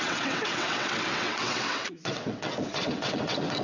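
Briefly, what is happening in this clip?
A cordless power cutting tool buzzing steadily as it cuts away the plastic and sheet metal of a car's rear wheel arch.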